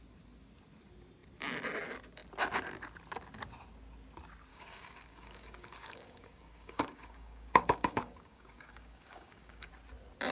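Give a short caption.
Hands handling a zippered silicone pencil case and plastic toys over a glass dish of slime. The handling noise comes in short bursts.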